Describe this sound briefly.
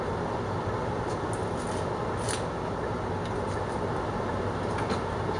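Sliced steak frying in a non-stick pan: a steady sizzle, with brief crackles now and then.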